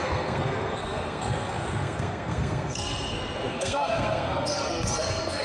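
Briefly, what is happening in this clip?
A basketball dribbled on a hardwood gym floor.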